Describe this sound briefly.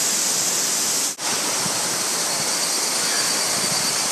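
A fast-flowing stream rushing over rocks.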